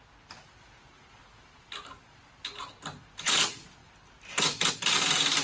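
DeWalt cordless driver driving a deck screw into a wooden blocking board between floor joists: a few clicks, a short burst, then a longer run of about a second and a half with a rapid rattle that stops suddenly.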